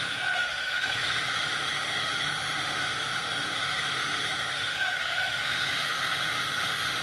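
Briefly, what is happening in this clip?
Hitachi large square-pad orbital sander (100 V, 350 W) switched on for a test run: a steady, high-pitched motor and pad noise.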